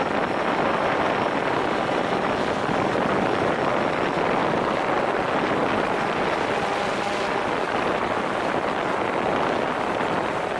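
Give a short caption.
DJI Phantom 4 quadcopter in flight, heard from a camera hung just beneath it: a loud, steady rush of propeller wash and wind over the microphone, with a faint high whine at times.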